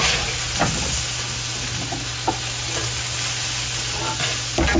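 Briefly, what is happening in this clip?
Chicken slices and tater tots sizzling on a Blackstone steel flat-top griddle, with a metal spatula scraping and clacking against the cooktop at irregular moments as the chicken is pushed around.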